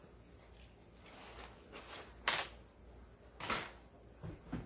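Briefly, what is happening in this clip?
Irregular plastic-and-metal clicks, knocks and clatter from the folded Graco Modes Nest stroller frame being handled, with rustling of its fabric parts.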